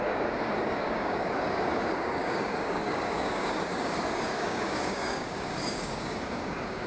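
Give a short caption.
New York City subway trains running through an underground station.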